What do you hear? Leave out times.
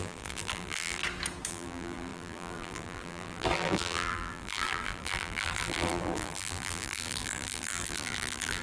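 Plastic Lego pieces of a brick-built pistol clicking and clattering as they are handled and pressed together.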